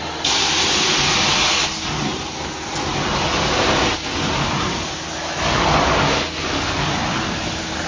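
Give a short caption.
Carpet extraction wand drawn across carpet in repeated strokes: a steady rush of vacuum suction and water spray through the cleaning head.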